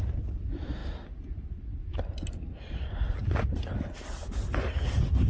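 Low steady rumble of wind on the microphone, with faint breathing and a few small clicks from handling a spinning rod and reel.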